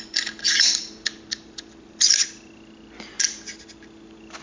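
AR-15 charging handle being fitted into the upper receiver by hand: a series of light metallic clicks and short scrapes, the longest scrape a little over two seconds in.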